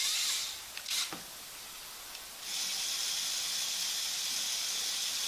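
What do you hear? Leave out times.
Small LEGO Power Functions electric motors and Technic gears whining in short starts and stops, with three sharp clicks among them.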